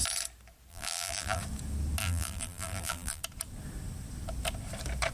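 Metal Allen wrench scraping and clinking in the wheel bolt of a pool cleaner as the bolt is turned tight: two short scraping rushes in the first second and a half, then a run of quick, light clicks.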